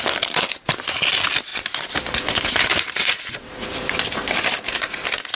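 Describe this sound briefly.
Sticky tape being peeled and a paper wrapping crinkled and torn open from around a card sleeve, in quick, irregular crackles and rips throughout.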